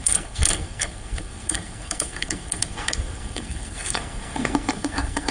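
Irregular sharp metal clicks and taps as a wing nut is turned down by hand to clamp shut the loading door of a homemade shotgun barrel.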